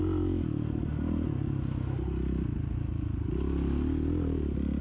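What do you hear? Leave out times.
Dirt bike engine heard from the bike's own onboard camera while riding a rough trail, the engine note rising and falling in steps as the rider works the throttle and changes gear.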